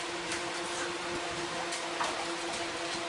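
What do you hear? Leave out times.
A steady machine hum, overlaid by scattered light clicks and taps as tools and metal are handled.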